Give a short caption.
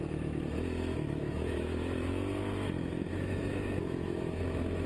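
Dirt bike engine running under way, its pitch rising and falling again and again as the throttle opens and closes.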